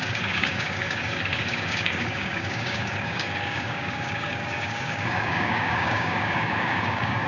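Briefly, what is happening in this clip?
Bowl cutter running, its knives chopping beef and ice into Brühwurst sausage batter: a steady whirring, churning noise.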